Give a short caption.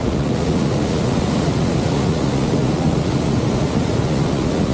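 Steady, unbroken rush of the Horseshoe Falls at Niagara: a great mass of water falling, heard as an even, continuous noise.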